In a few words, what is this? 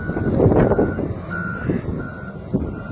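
reversing alarm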